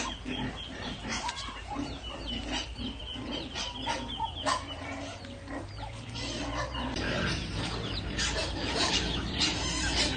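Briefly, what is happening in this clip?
Muscovy ducks and chickens in a farmyard, with low grunt-like animal calls and many short clicks and scuffles.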